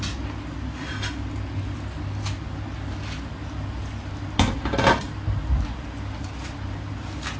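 Great Pyrenees eating from a stainless steel bowl on a wire stand: scattered clicks of its mouth and muzzle against the metal bowl, with a louder run of clattering a little under four and a half seconds in.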